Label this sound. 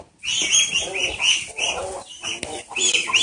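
chicken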